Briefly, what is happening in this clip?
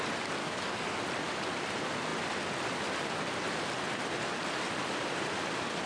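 Steady, even rushing noise with no separate sounds in it.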